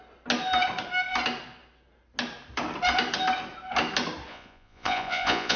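Metallic clanking and rattling in three bursts about two seconds apart, each with a ringing metal tone: the hand crank being pulled over on a 1942 Silver King tractor's engine, which does not catch and run.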